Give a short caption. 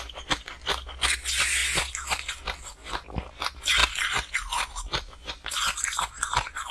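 Ice crunched and chewed in the mouth, close-miked.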